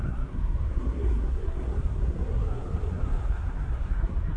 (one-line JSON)
{"title": "S Cobb Dr SE, Smyrna, GA - Great Clips parking lot", "date": "2021-01-20 17:02:00", "description": "The parking lot in front of a Great Clips, which is part of a larger shopping center. Lots of vehicle sound can be heard, including car horns and some sirens near the end of the recording. There are also some less prominent sounds from the surrounding stores and from the people walking in the parking lot.\n[Tascam Dr-100mkiii & Roland CS-10EM binaural mics w/ foam covers & fur for wind reduction]", "latitude": "33.84", "longitude": "-84.50", "altitude": "310", "timezone": "America/New_York"}